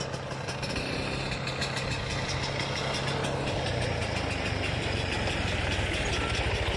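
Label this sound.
dirt bike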